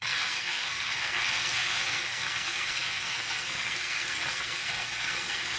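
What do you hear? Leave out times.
Whole chicken frying in a pan of hot oil, the oil sizzling steadily.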